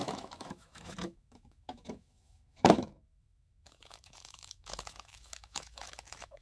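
A box of foil-wrapped hockey card packs being torn open and the packs handled: tearing and crinkling of cardboard and foil wrappers. One loud, sudden sound comes about three seconds in, followed by a brief dead gap.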